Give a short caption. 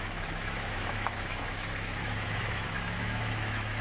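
Vehicle engine running at low speed with its tyres crunching over a gravel track, small stones clicking now and then.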